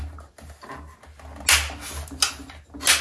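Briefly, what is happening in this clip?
Sharp plastic clicks and knocks as hands press and seat the Husqvarna 435 chainsaw's top cover.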